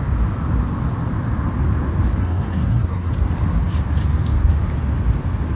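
Steady, high-pitched drone of insects over a low rumble, with a few faint ticks about three and a half to four and a half seconds in.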